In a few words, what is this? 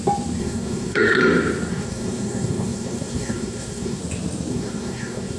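frying sizzle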